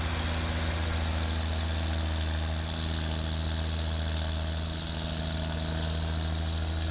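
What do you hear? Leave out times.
Diesel engines of large John Deere tractors running steadily under load as they push and pack chopped corn silage on the pile.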